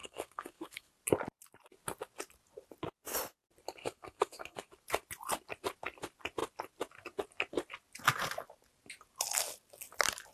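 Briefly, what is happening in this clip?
Close-miked crunching and chewing of crispy, seasoned boneless fried chicken: a continuous run of crackly crunches with several louder bites.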